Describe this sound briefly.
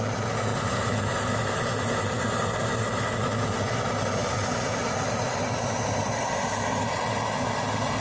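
Steady roar of a 1920s Primus kerosene pressure stove's burner, with steak sizzling in the pan on top. The sound holds even throughout.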